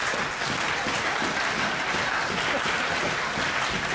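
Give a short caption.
Audience applauding: many hands clapping at once, steady and unbroken.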